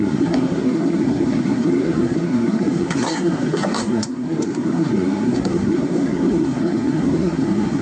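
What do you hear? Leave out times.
Steady roar of a gas forge burner.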